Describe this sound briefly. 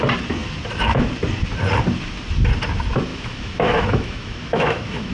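Charcoal grill being cleaned out.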